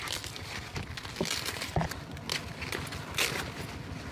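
Corn leaves and stalks rustling and crackling as young ears of corn are snapped off by hand, with a few sharp snaps, the loudest about three and a half seconds in.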